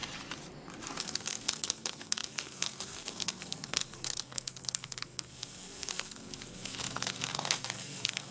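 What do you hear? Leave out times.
Hands rubbing and shuffling sheets of crinkled, textured art paper.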